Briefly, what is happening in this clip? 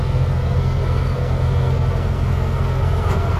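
Diesel engine of a CASE tandem-drum road roller running steadily as it works across loose soil, a loud low drone.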